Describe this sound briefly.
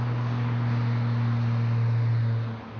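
Diesel locomotive engine running with a steady low drone, over road traffic noise.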